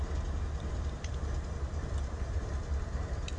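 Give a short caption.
Diesel locomotives running, a steady low engine rumble throughout.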